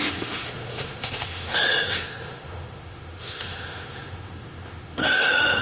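A person breathing out heavily and sighing several times, the loudest breath about five seconds in.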